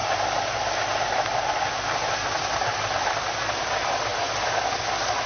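Steady rushing hiss of a high-volume water stream from a Blitzfire portable hose monitor, spraying onto a burning barn.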